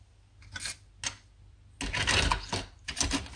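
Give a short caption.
Small metal spoon stirring and scraping coins in a foil-lined tray of liquid: clinking and rustling in a series of irregular bursts.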